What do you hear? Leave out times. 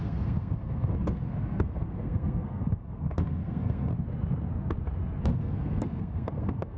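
Aerial fireworks display.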